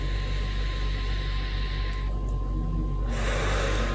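A person taking a long drag on a vape: a soft hiss of drawn air for about two seconds, then a breathy rush as the vapor is blown out near the end.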